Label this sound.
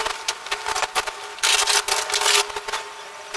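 clothes rustling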